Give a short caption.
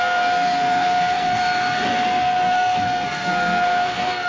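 A Shark vacuum cleaner running with a steady high whine over a hiss as it sucks up fine dust.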